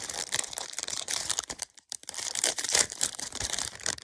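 Clear plastic packaging bag crinkling and crackling as small hands pull it open, with a brief pause about halfway through.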